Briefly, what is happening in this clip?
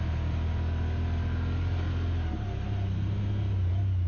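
Side-by-side UTV's engine running steadily under way on a gravel trail, heard from the driver's seat over tyre and road noise.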